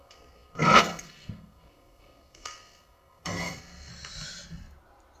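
Mouth noises of a person eating with her hand: short smacking and chewing sounds, a louder one about a second in and another spell about three and a half seconds in.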